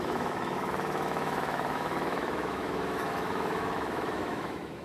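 Uncovered deck-mounted diesel engine of a steel cargo barge running under way as the barge passes close by: a loud, steady, fast mechanical clatter that falls away about four and a half seconds in as the engine moves off.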